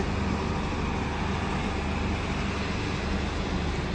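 Steady city road-traffic noise, an even hum and hiss with no single vehicle standing out.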